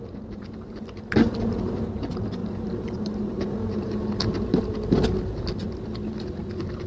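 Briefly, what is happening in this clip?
Spoon knocking and scraping on a steel plate of noodles.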